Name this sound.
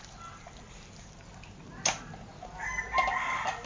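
rooster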